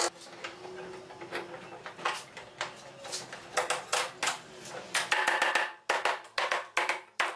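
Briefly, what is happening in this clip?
Hammer knocking on a wooden block in quick runs of repeated knocks.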